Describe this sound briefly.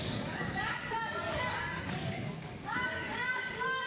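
A basketball bouncing on a hardwood gym floor among the shouts of players and spectators, echoing in a large gym.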